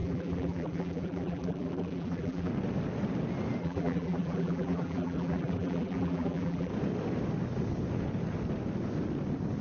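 Strong wind buffeting the camera microphone: a loud, steady low rumble.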